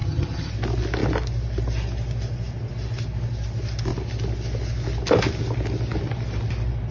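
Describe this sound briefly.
Hands crushing damp Ajax cleanser powder chunks and squeezing them into a thick paste.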